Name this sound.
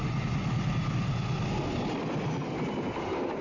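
train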